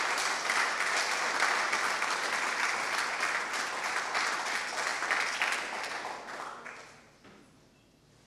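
Audience applauding, many hands clapping at once. The applause dies away about six to seven seconds in.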